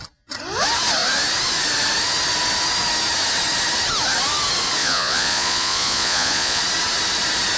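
3.5-inch cinewhoop FPV drone's motors and ducted propellers whining loudly, the pitch dipping and rising with the throttle. The sound cuts out for a moment just after the start, then comes back climbing in pitch.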